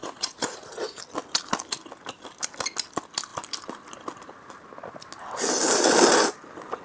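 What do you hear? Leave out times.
Close-miked eating of Buldak fire-chicken noodles: a steady run of wet chewing and lip-smacking clicks.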